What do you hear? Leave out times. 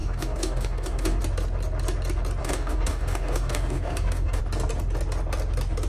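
Stainless wire whisk beating thin crêpe batter in a glass bowl, its wires clicking rapidly against the glass.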